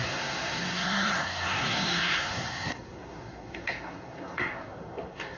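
Electric spindle motor of a woodworking machine's router head winding down after being switched off. Then light wooden knocks and clicks as small pine blocks are picked up and set down on the wooden table, the sharpest about four and a half seconds in.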